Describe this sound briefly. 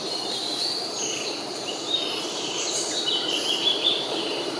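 Forest ambience: small birds chirping in short scattered calls throughout, over steady low background noise.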